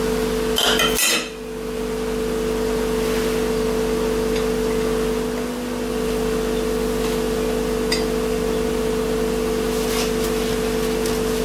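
A metal table knife clinks twice, sharply, against ceramic dishes about half a second in. After that there is only a steady low hum.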